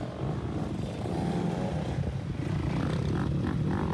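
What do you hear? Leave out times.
Several motocross dirt bikes running through ruts, their engines revving up and down.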